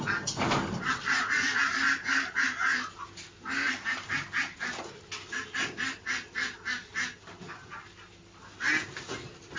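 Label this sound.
bird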